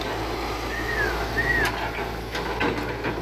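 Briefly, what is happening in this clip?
Hitachi hydraulic excavator's diesel engine running under load as the bucket pushes against a small, firmly rooted oil palm, with repeated knocks and cracks from the trunk and the machine. The engine works hard because the palm's roots hold firm and resist being toppled.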